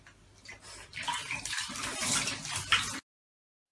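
Water running and splashing in a bathtub, building up about a second in and cutting off suddenly near the end.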